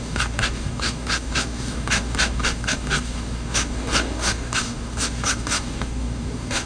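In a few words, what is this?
fountain pen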